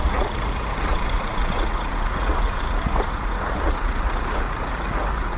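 Footsteps crunching crisply on frozen snow, over a steady low rumble of distant road traffic.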